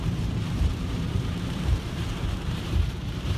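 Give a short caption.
Inside a car driving through torrential rain on a flooded road: a steady low rumble of the car and its tyres running through water, with the hiss of rain and spray on the windscreen and body.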